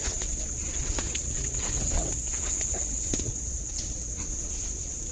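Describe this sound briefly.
A steady, high-pitched insect drone, with irregular crackles and rustles of footsteps through dry leaf litter and twigs.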